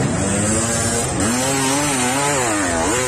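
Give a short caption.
Dirt bike engine revving hard and unevenly, its pitch rising and falling again and again as the bike claws up a steep mud slope under load.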